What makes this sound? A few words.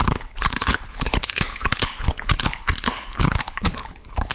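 dog chewing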